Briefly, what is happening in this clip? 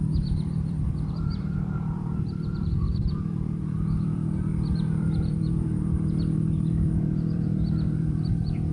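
A small engine running at a steady idle, with a low rumble underneath and short bird chirps scattered throughout.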